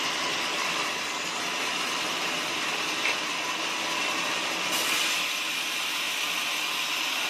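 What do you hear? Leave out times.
Bandsaw mill running steadily as its blade saws through teak wood.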